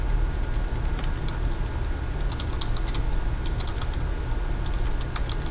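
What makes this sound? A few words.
clicks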